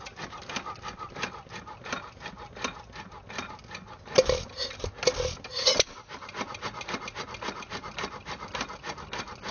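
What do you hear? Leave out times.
4 hp Nelson Brothers hit-and-miss engine running.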